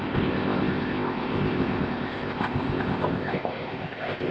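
Indian Railways passenger trains running side by side: steady rumble and wheel clatter on the rails as the coaches of a train on the next track pass close by.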